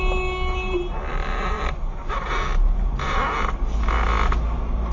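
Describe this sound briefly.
Road-vehicle noise: a steady low rumble.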